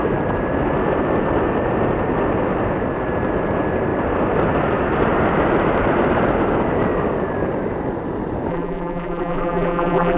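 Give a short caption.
A Slow Flyer 1400 RC plane's motor and propeller, heard loudly from its onboard camera over heavy wind rush. The motor's whine wanders slowly up and down in pitch.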